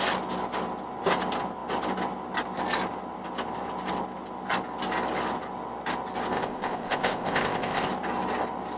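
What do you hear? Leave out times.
Irregular light clicks, taps and rustles of small packaged goods and plastic packets being picked up, sorted and set down on a glass shop counter.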